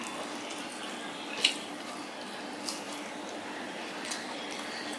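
Fingers picking through fried hilsa fish and rice on a steel plate, with a few sharp clicks against the plate, the loudest about one and a half seconds in, over a steady background hiss.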